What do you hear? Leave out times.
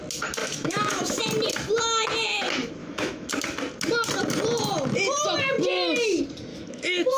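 A child's voice exclaiming over the battle, with sharp clicks and clacks of Beyblade spinning tops striking each other and the plastic stadium wall.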